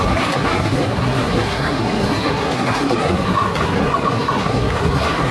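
Steady wind rushing over the microphone at a marina, with a heavy low rumble, and a few faint short whistling tones in the second half.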